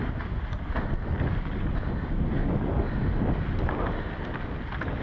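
Wind buffeting a GoPro's microphone as a mountain bike rides fast down dry dirt singletrack, with tyre rumble on the trail and small scattered clicks and rattles from the bike over rough ground.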